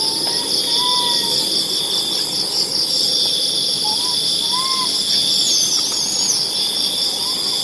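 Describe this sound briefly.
Steady high-pitched insect chorus buzzing without a break.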